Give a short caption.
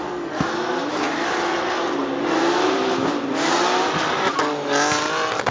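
Drift car engine revving hard and swinging up and down as the throttle is worked, over screeching tyres.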